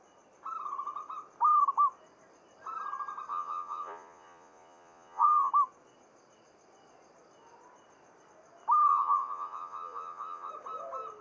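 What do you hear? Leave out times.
Zebra dove (perkutut) cooing.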